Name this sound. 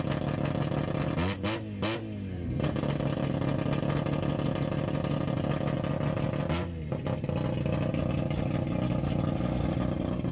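car engine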